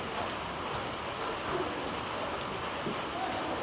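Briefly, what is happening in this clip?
Heavy rain falling steadily, an even hiss of rain on the ground and around the microphone.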